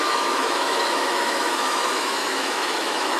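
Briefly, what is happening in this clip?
Haier robot vacuum running as it cleans a hard floor: a steady whirring hiss from its suction fan and brushes, with a faint high whine.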